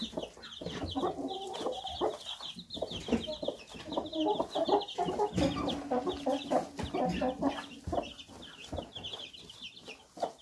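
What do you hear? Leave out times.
Young chicks peeping constantly in quick high chirps, with a hen clucking low in several stretches.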